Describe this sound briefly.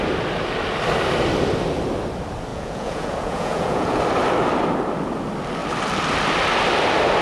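Sea surf breaking on a shingle beach.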